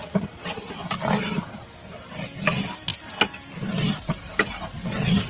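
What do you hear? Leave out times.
Sliced onions browning in oil in a large aluminium cooking pot over a wood fire, stirred with a long metal ladle. Irregular scrapes and knocks of the ladle against the pot come over a steady sizzle.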